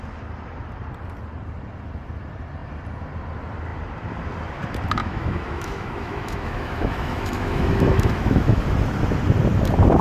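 City road traffic: a steady hum of passing vehicles that grows louder about two-thirds of the way through.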